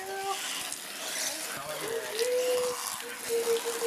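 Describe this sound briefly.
Indistinct voices of people talking and calling out.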